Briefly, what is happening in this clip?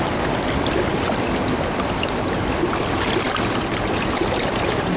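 Shallow river water running over rocks.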